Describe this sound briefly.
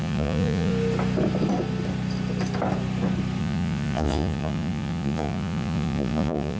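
Flat fieldstones being shifted and set down on a plywood subfloor.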